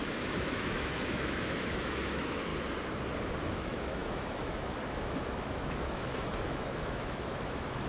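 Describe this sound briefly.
Steady rushing of a muddy river in flood, the water running fast over rock shelves, with wind buffeting the microphone.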